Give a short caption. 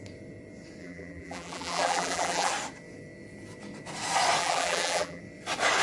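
A person breathing close to the microphone.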